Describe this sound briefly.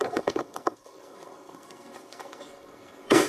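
Scattered light clicks, knocks and plastic rattles of hands working in a car's engine bay as the new DPF pressure sensor's pipes and clips are refitted.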